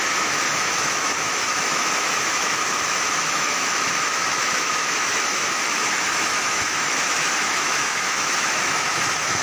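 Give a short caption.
Heavy, wind-driven tropical rain pouring down in a steady, dense rush, with no thunder. Two thin steady tones run underneath the rain.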